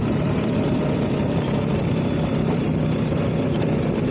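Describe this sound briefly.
ATV engine running steadily, its pitch drifting slightly up and down.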